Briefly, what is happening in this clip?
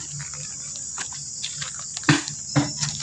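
A steady, high-pitched chorus of insects.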